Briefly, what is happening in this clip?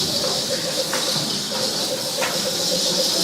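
Imitated frog calls.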